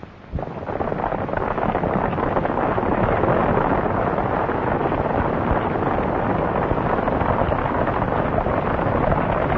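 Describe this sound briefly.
Hoofbeats of a group of horses galloping, blurred into a continuous loud rumble.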